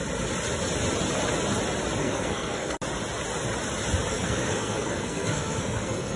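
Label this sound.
ocean surf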